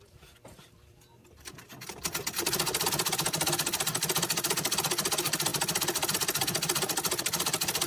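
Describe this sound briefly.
Antique treadle sewing machine stitching freehand embroidery.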